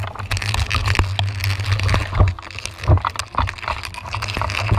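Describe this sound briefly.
Wind buffeting the microphone of a body-worn camera high in a tree, a heavy rumble that rises and falls, with frequent clicks and knocks from branches and rain against the camera.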